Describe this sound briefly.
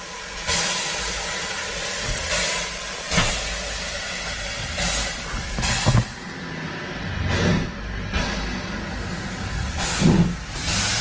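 Small steam tank locomotive pulling away from a standstill.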